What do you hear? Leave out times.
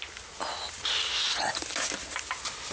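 Disposable aluminium foil grill trays crinkling and clattering as they are handled and set on a charcoal grill.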